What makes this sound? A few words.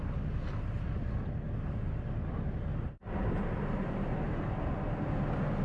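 truck engine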